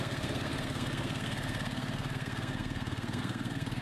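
Motorcycle engine of a passenger tricycle running steadily while under way, a fast even putter, heard from inside the sidecar.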